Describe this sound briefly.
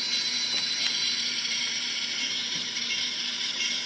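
HO-scale model Alco diesel locomotive running with its diesel engine sound playing, along with the whir of its motor and gears and the clicking of its wheels on the track.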